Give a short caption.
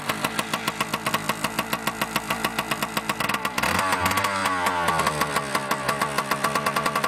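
A Yamaha YZ85's 85cc two-stroke single-cylinder engine running soon after a cold start, idling with a fast, even popping beat.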